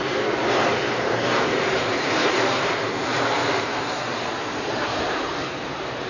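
Boeing 737 jet airliner passing low overhead, its engines making a steady broad rush of noise that slowly fades as it moves away.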